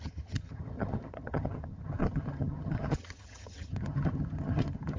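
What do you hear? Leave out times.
Footsteps and rustling handling noise as a portable winch is carried up and set onto a steel tree-mount bracket.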